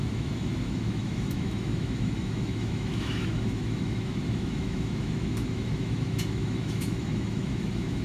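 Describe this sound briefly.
Airliner cabin noise while taxiing to the gate: a steady low rumble with a faint, steady high whine, and a few faint clicks.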